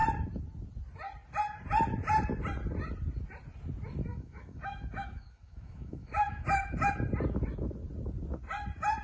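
A dog barking in repeated quick runs of three or four barks, with pauses of a second or two between runs. A low wind rumble on the microphone sits underneath.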